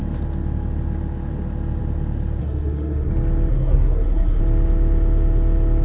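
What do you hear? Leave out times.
CAT 305 mini excavator's diesel engine running at a steady speed, a low rumble with a steady whine over it, heard from the cab.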